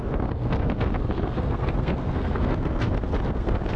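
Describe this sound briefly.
Wind buffeting the microphone in an open-top 2019 Mazda Miata MX-5 at track speed, steady and loud, with the car's running noise underneath.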